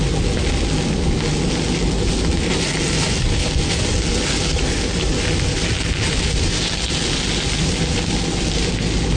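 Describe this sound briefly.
Food sizzling steadily as it fries in a hot pan.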